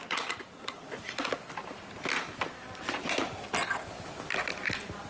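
Plastic peak visor of a Touratech Aventuro helmet being fitted back on by hand: a series of sharp plastic clicks and taps, irregular and about a second apart, as it is pressed onto its mounting points.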